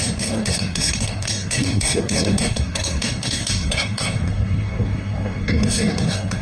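A metal spoon clinking and scraping against a stone mortar and pestle as pounded shrimp-paste chili dip (nam prik kapi) is scraped down off the pestle once the pounding is finished. A quick run of sharp clinks for about the first half, then fewer and more spaced out.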